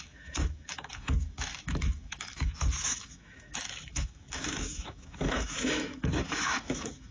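Round-headed pins being pulled one after another out of paper strips and a cork board and set down, making irregular light clicks and taps, with the paper strips rustling as they are lifted off.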